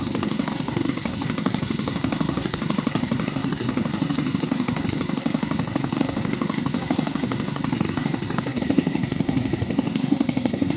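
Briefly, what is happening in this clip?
Saito FG-21 four-stroke gas engine on a model airplane running steadily with its propeller turning, during the new engine's first break-in run. After a short gap it runs again.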